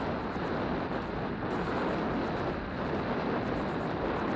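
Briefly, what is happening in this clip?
Steady rushing wind and tyre noise from a mountain bike rolling along a dirt path, picked up by a helmet-mounted action camera's microphone.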